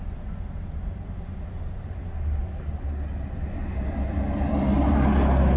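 A vehicle driving past on a snow-covered road. Its tyre and engine noise swells to a peak near the end and then begins to fade, over a steady low rumble of wind on the microphone.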